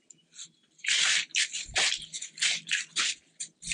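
Paper napkin being handled and torn: a run of short, irregular rustles and rips starting about a second in, fairly quiet.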